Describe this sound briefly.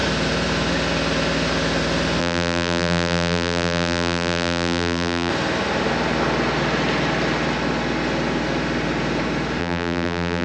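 Sailboat's inboard engine running steadily, motoring the boat along in a flat calm, with water washing past the hull.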